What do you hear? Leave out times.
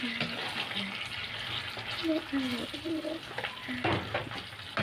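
Tomato spaghetti sauce sizzling in a hot non-stick frying pan with chopped hotdog and corned beef while a spatula stirs it.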